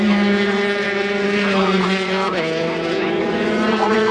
Castle Donington, UK - British Motorcycle Grand Prix 2002 ... 125 ...
British Motorcycle Grand Prix 2002 ... 125 ... free practice and qualifying ... one point stereo mic to mini-disk ... commentary ...
Derby, UK, July 2002